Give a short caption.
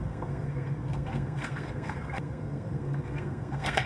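Corrugated plastic cable conduit and plastic solar-cable connectors being handled.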